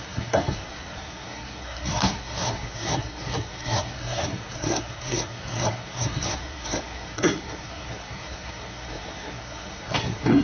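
A raw carrot being peeled by hand: a run of short scraping strokes, about two a second, as the skin is stripped off, with a few knocks on the plastic cutting board near the end.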